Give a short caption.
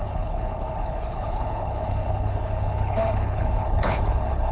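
Car-carrier truck's diesel engine idling steadily, with a few sharp metallic clanks.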